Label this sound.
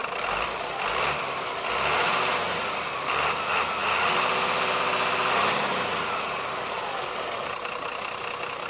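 diesel engine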